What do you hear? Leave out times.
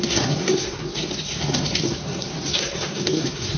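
Kitchen tap running into a stainless steel sink.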